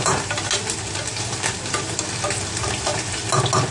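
A metal spoon stirs rice frying in oil in a steel pressure cooker, scraping and clinking against the pot over a steady sizzle. There are a few sharp clinks near the start and a quick run of them about three and a half seconds in.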